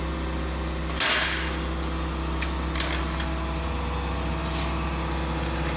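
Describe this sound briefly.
A forklift runs with a steady hum while it lowers a stripped Detroit Diesel 6-71 engine block onto a tire.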